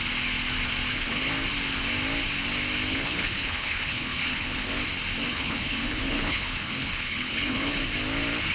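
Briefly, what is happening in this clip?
2016 Can-Am Renegade 850 ATV's V-twin engine with a Yoshimura exhaust, revving up and down again and again as it is ridden fast.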